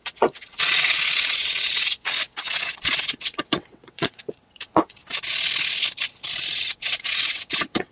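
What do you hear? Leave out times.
220-grit sandpaper wet-sanding the steel jaw of an antique monkey wrench by hand: short runs of quick rasping strokes broken by pauses.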